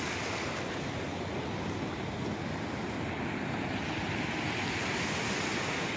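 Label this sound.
ocean surf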